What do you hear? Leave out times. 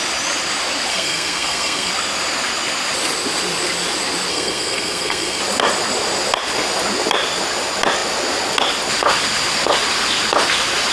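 Stream water running steadily.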